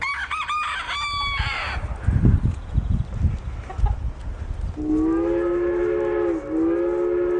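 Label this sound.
rooster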